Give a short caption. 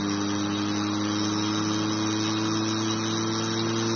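Brand-new Toshiba N300 6TB hard drive running with a steady hum of several tones that creep slightly up in pitch.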